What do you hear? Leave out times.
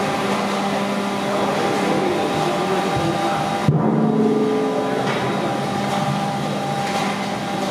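Steady whirring machine noise with several held tones.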